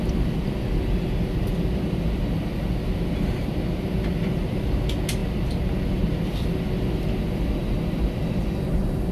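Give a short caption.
Airbus A319 cabin noise while taxiing: a steady low rumble of the jet engines and airframe, heard from inside the cabin.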